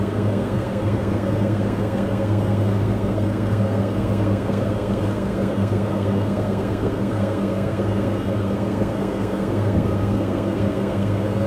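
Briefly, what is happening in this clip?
A steady low mechanical hum, as of a fan-type electric motor running, even in level.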